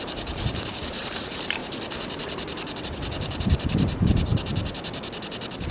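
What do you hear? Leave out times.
Rustling and scraping of dry brush and clothing rubbing close to a handheld camera while moving through undergrowth.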